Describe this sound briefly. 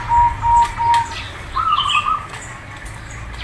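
Zebra dove (perkutut) singing its rapid, stuttering coo in five phrases. The first is the longest, and the third trails into a long held note. Fainter short high chirps come between the phrases.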